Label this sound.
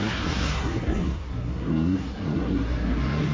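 dirt bike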